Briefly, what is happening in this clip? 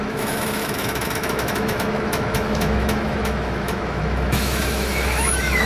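City bus running on the road, heard from inside the cabin: a steady low engine drone with scattered rattles and clicks.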